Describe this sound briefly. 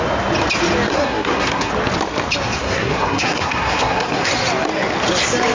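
Tennis rally on a hard court.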